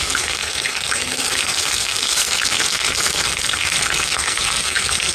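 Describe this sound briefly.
Battered chicken wings (chicken lollipops) deep-frying in hot oil in a wide aluminium pan, sizzling steadily.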